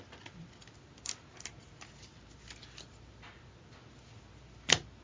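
Trading cards being handled: soft rustling with a few light clicks, and a sharper click near the end.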